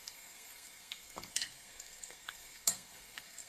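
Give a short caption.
Breaded potato croquettes deep-frying in vegetable oil: a steady sizzle with scattered crackles and pops.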